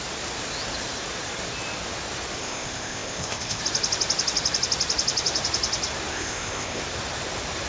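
A small songbird's rapid dry trill: one high, even note repeated about ten times a second for about two and a half seconds, starting about three seconds in, over a steady outdoor hiss.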